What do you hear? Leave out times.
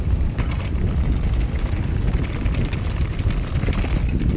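Wind buffeting the microphone of a helmet camera during a fast mountain-bike descent, with tyres crunching over gravel and the bike rattling in many small clicks.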